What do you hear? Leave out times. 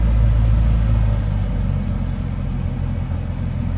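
A Hoa Mai truck's diesel engine runs at a low, steady drone as the truck creeps down a steep dirt track, its level rising and falling.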